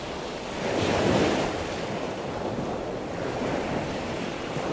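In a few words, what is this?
sea waves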